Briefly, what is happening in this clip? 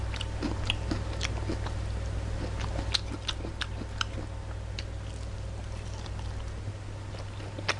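Close-miked chewing and biting of crispy fried chicken with an onion topping.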